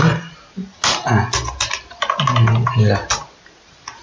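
Typing on a computer keyboard: quick, uneven runs of key clicks, with a short pause near the end.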